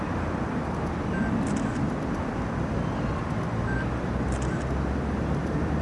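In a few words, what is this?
ambient noise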